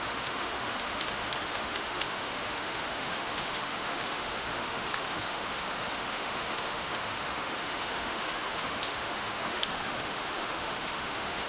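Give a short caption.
Steady rain falling: a constant hiss dotted with many sharp, separate drop ticks.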